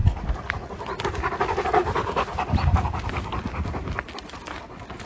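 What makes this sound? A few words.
dog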